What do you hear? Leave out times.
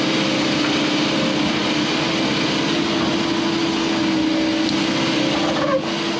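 Hyundai HX210AL excavator's diesel engine running steadily under load, with a strong steady hum over it, as the boom pushes against a tree to fell it.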